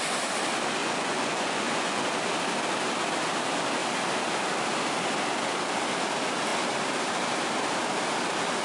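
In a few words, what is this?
river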